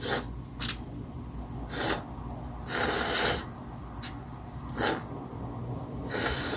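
A person slurping ramen noodles from chopsticks: about seven short slurps, the longest about two and a half seconds in.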